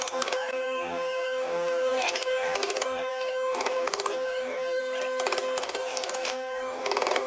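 Wooden mallet knocking the rails of a wooden frame together at their corner joints: a string of sharp taps, some in quick clusters, the busiest flurry near the end. A steady hum runs underneath.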